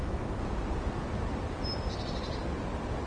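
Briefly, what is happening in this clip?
Small birds calling.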